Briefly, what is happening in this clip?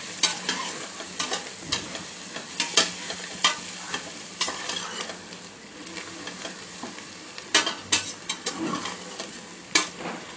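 A flat spatula stirring and scraping mint and coriander leaves frying in oil in a steel pot: a steady sizzle under irregular scrapes and clicks against the pot.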